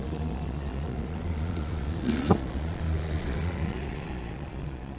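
Steady low rumble of a motor vehicle's engine running. About two and a half seconds in, one sharp clink of a drinking glass.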